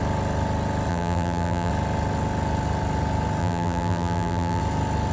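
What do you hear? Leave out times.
De'Longhi Magnifica S Smart fully automatic coffee machine's pump running steadily as it brews coffee through the twin spout into two cups.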